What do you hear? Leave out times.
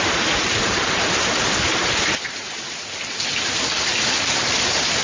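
Heavy rain pouring steadily, a dense even hiss.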